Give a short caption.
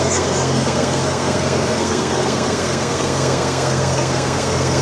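Amusement park train ride in motion, heard from an open passenger car: a steady low hum under an even rushing noise.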